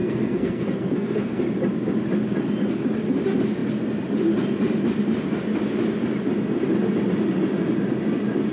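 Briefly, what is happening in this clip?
Freight cars of a BNSF grain train rolling steadily past, with a continuous rumble and clatter of steel wheels on the rails.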